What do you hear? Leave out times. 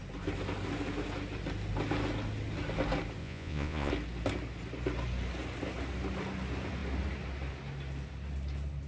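Diesel engines of a dump truck and a bulldozer running steadily, with loose rock clattering and knocking as it tumbles off the tipped truck bed and is shoved by the dozer blade.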